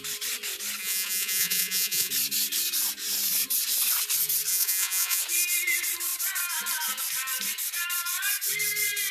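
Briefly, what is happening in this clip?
Fine 320-grit sandpaper rubbed by hand back and forth over a flat hardwood panel, smoothing the wood surface.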